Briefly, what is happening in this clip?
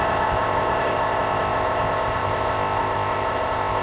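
Steady electrical hum and hiss: a background noise floor with several fixed tones, unchanging throughout.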